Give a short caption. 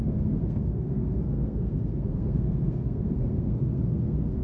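Steady cabin noise of a Boeing 787-9 in flight, heard from a window seat beside its General Electric GEnx engine: a constant low roar of engine and airflow, with no change in pitch or level.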